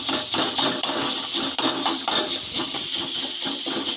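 Metal spatula chopping and scraping cooked shredded cabbage against a metal kadai: quick repeated taps and scrapes, a few a second, as the cabbage is cut finer in the pan.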